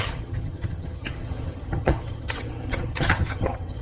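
Kitchen tongs clicking and tapping against a frying pan and plate while cooked bucatini is lifted out and served: a string of light, irregular clicks.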